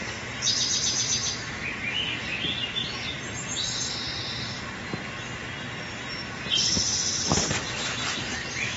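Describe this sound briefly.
Songbirds chirping, played faintly through a television's speakers: short repeated runs of high chirps, with now and then a quick rising series of notes. A few soft taps fall in between.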